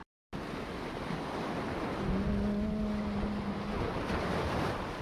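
Surf washing onto a beach, with wind on the microphone, after a split-second break in the sound. About two seconds in, a water buffalo (carabao) gives one long, low, steady moo lasting nearly two seconds, and a wave washes in near the end.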